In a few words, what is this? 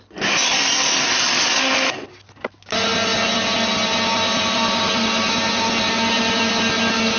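table saw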